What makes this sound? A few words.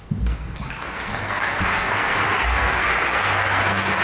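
applause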